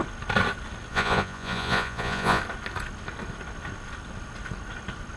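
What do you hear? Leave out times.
Scattered scraping and crackling noises picked up through an underwater camera housing.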